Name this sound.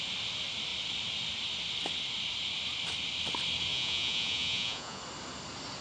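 insects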